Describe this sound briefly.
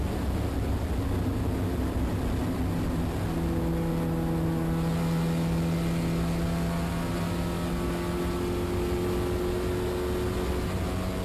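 Spec Miata's four-cylinder engine heard from inside the cabin, pulling under load. Its note climbs slowly for most of the stretch.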